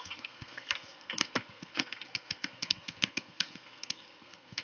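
Typing on a computer keyboard: an irregular run of key clicks, with a short pause near the end.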